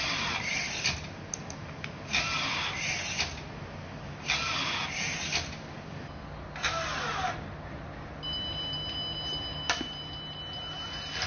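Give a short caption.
Motor-driven steel-cable pulley of a bag-valve-mask emergency ventilator running, its bumpers squeezing the bag in a repeating rhythm over a steady motor hum.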